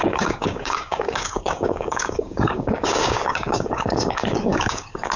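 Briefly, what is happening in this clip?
French bulldog chewing and licking food from a bowl up close: a dense run of rapid mouth clicks and crunching, with a couple of short pauses.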